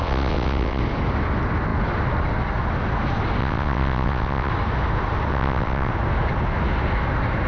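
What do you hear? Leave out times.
Steady wind noise over an action camera's microphone on a Dualtron Thunder electric scooter riding at speed, with a faint steady high whine.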